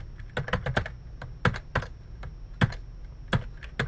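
Typing on a computer keyboard: irregular keystrokes, a few per second.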